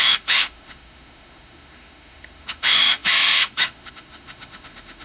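Canon EF-S 18-55 mm IS kit lens autofocus motor whirring in bursts as the camera hunts for focus: two quick buzzes at the start, a longer one about three seconds in, then a run of faint rapid ticks, about ten a second. This is the focusing noise that the camera's own microphone picks up during video.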